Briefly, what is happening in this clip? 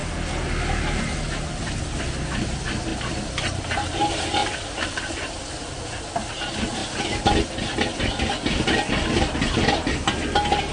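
Long metal spatulas scrape and clank against steel woks over steady sizzling as rice is stir-fried over gas burners.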